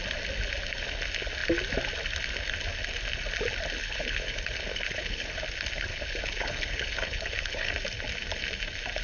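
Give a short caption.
Steady underwater crackling hiss with many scattered faint clicks, picked up by a camera in its waterproof housing while submerged.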